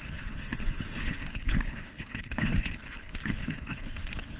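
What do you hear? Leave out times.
Mountain bike (Commencal Meta SX2) riding fast down a dirt and gravel trail: steady tyre noise over hardpack with frequent clattering knocks from the bike over bumps.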